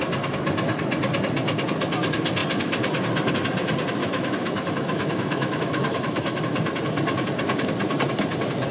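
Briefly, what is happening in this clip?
Miniature live-steam locomotive running with a train, heard from the driving truck just behind it: a steady run of rapid beats from the exhaust and the wheels on the rails.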